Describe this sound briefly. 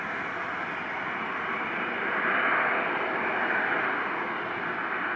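A Boeing 777-300ER's two GE90-115B turbofan engines at take-off thrust during the take-off roll and lift-off.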